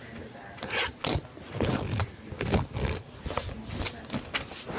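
Handling noise as a plastic toy monster truck is turned over and moved about: a sharp knock a little over a second in, then scattered clicks and scrapes.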